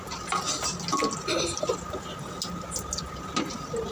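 Wooden spoon stirring thick beans curry in a stainless steel pressure cooker pot: soft wet squelching with a few sharp knocks of the spoon against the pot, the loudest right at the start.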